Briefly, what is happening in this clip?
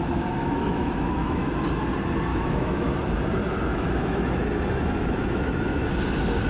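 Seoul Subway Line 8 train running through a tunnel, heard from inside the car.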